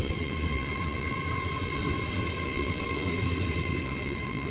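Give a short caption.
A train running at the station.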